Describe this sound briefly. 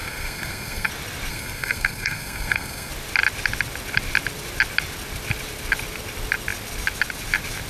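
Horse walking on a leaf-covered woodland trail: irregular crackles and clicks of hooves on dry leaves and twigs.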